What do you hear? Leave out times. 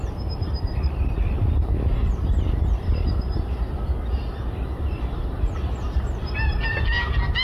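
Greylag geese honking.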